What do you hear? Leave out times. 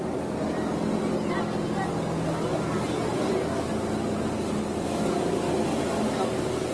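Motorboat engine running steadily under way, its pitch drifting slightly, over the rush of the boat's churning wake.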